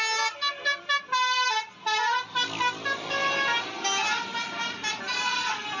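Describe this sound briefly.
Bus basuri (telolet) multi-trumpet horn playing a tune in held notes that step from pitch to pitch.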